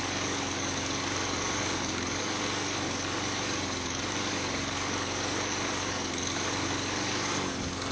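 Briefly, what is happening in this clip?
Walk-behind petrol lawn mower engine running steadily while being pushed through grass, its pitch wavering slightly as it cuts.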